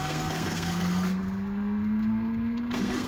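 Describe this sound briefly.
Pickup truck engine starting up and running after being cranked, heard from inside the cab.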